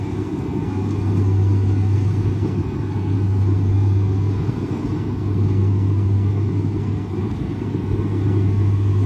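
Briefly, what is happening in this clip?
Kubota combine harvester running steadily while cutting and threshing rice.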